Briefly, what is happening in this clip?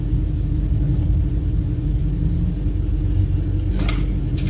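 Steady low hum, with a few brief, faint scrapes and clicks as fingers handle a small GPS LCD panel and its thin backlight ribbon cable.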